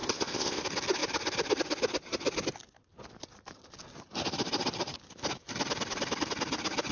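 Bow saw cutting through a dead branch, a fast rasp of back-and-forth strokes in long runs, pausing briefly about two and a half seconds in and again twice near the end.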